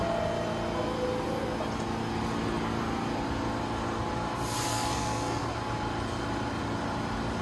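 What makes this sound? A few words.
subway train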